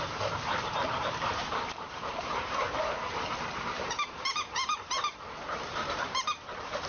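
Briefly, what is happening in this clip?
Several Labrador retrievers panting steadily, a continuous fast breathing.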